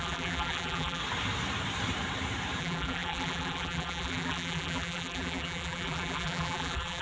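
Steady road noise from a vehicle moving along a wet road: an even rushing hiss of tyres on wet asphalt over a low rumble.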